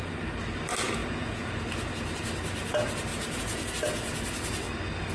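Light knocks of a measuring cup against a mixing bowl as a cup of white sugar is poured in, with a soft rubbing hiss between them. Three sharp knocks fall about a half, two and a half and three and a half seconds in, over a steady low hum.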